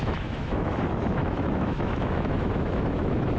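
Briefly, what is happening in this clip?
Loud, steady wind buffeting on the camera microphone from a gravel bike riding fast downhill on pavement.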